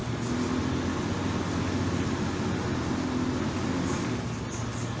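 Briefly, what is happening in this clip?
Volvo Super Olympian double-decker bus's diesel engine running under way, at a fairly steady pitch, with road and cabin noise.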